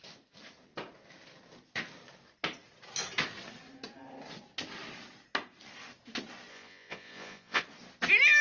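Knocks and scrapes of a long-handled barn scraper or shovel on a concrete floor. About eight seconds in comes a loud, drawn-out animal cry of a bit over a second that drops in pitch at the end.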